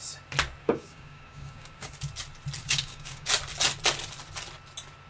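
Panini Donruss Optic basketball cards and packs being handled: a run of quick, irregular clicks and snaps of stiff card stock as cards are flipped through, over a low steady hum.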